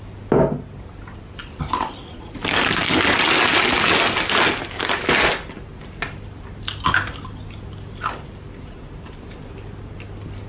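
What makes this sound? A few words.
chip bag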